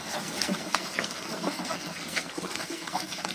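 A group of village pigs eating wet, water-mixed feed from a tyre trough: irregular slurping, smacking and chewing sounds. There is a brief louder sound right at the start.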